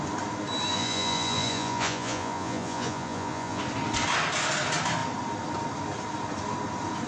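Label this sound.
fan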